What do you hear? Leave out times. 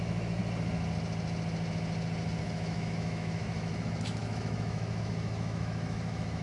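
Telescopic boom lift's engine running at a steady pitch while the boom is worked from the basket.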